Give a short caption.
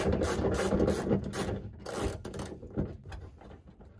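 Hand ratchet clicking in quick runs with short pauses as the deck-lid hinge bolts are backed out.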